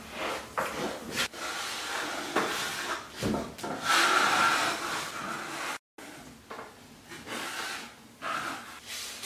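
Metal drywall taping knife scraping and spreading joint compound into an inside corner between wall and ceiling: a series of rasping strokes, with a brief cut in the sound about five and a half seconds in.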